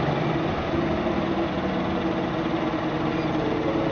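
Mitsubishi Fuso QKG-MP38FK city bus's six-cylinder diesel engine running, a steady even drone with no change in pitch.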